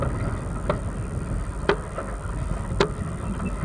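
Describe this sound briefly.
Wind rumble on an action camera's microphone during a bicycle ride on asphalt.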